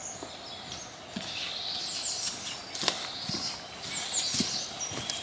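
Small birds chirping now and then in a leafless forest, over a faint steady background hiss. A few light taps, the sharpest about three seconds in, from a hiker's footsteps and trekking poles coming down wooden log steps.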